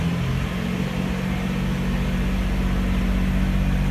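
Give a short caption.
Kubota RTV900 utility vehicle's three-cylinder diesel engine running while it drives.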